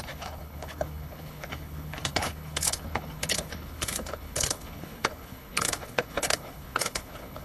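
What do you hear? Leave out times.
Irregular metallic clicks and clinks of a hand tool and bolts as the bolts holding a car's dashboard trim panel are worked loose and taken out.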